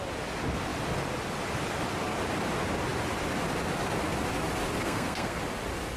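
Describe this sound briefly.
Ocean surf washing against a rocky shoreline.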